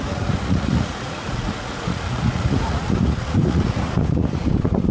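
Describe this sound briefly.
Street sound of people talking and car traffic.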